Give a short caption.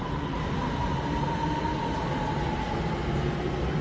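CRRC SFM93 metro train's IGBT-VVVF traction inverter and motors whining over a steady rumble of wheels on rail. The main whine falls slowly in pitch as the train slows along the platform.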